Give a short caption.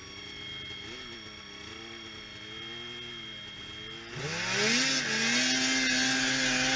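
Snowmobile engine running at low revs with the pitch wavering.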